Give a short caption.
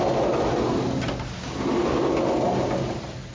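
Sliding glass patio door being opened and shut.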